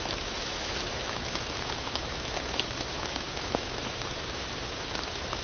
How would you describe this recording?
Rain is falling in the woods. It's a soft ambiance, even if this rain is quite boring for us.